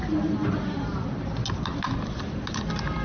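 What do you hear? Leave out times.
AA batteries being pressed into a plastic battery compartment with metal spring contacts: scattered small clicks and taps.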